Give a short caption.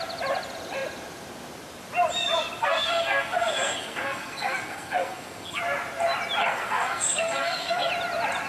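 A pack of rabbit hounds baying while running a rabbit, many voices overlapping.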